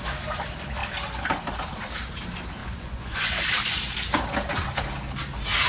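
Hands laying dry wooden kindling sticks and lumps of charcoal on the metal grate of a charcoal grill box: small clicks and scraping rustles. A louder rushing, rattling noise comes about three and a half seconds in, and a shorter one near the end.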